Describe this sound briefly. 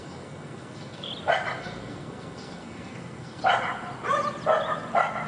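A dog barking in bouts.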